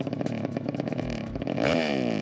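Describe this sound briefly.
Drag-race motorcycle engine running stationary with a fast, choppy idle.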